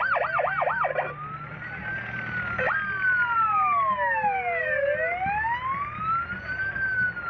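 Vehicle siren: a fast warble for about the first second, then a slow wail that sweeps up and down in pitch.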